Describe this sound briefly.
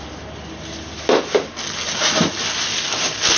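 Plastic packing bags crinkling and rustling as parts are handled and pulled out of their packaging, with a couple of sharp knocks.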